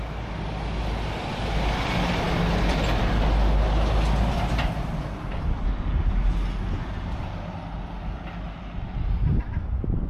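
Heavy goods lorry engine running close by, swelling to its loudest a few seconds in and then easing off, with a short hiss near the end.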